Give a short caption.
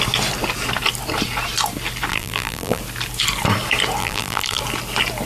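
Close-miked crunching and chewing of crisp tortilla chips.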